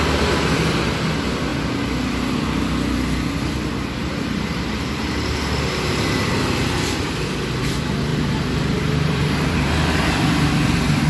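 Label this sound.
road traffic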